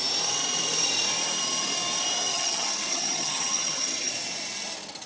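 Small electric radio-controlled helicopter running: a steady high whine of its motor and spinning rotor, which dies away near the end as the model sets down on grass and the rotor slows.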